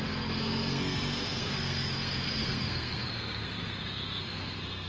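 Motorcycle engine running at a steady, even pitch while riding, with wind rushing past.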